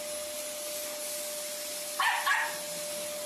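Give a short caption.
Canister vacuum cleaner running with a steady whine while bichon Maltese dogs bark at it in short bursts.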